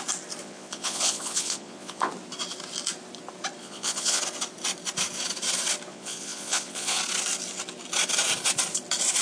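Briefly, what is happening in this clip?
Small kitchen knife peeling the skin off a halved apple: short, irregular scraping strokes of the blade cutting through the peel, one after another.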